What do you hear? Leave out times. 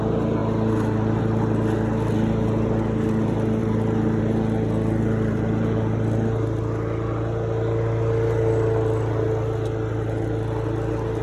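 Lawn mower engine running steadily at constant speed while mowing, with slight dips in its tone now and then.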